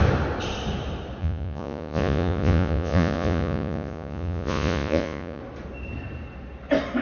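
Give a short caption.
Squash rally.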